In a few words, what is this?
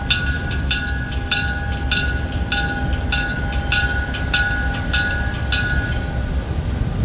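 locomotive bell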